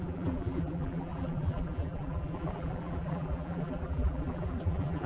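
Steady road noise inside a vehicle's cabin at motorway speed: a low engine and tyre rumble with a hiss over it, briefly cutting out near the end.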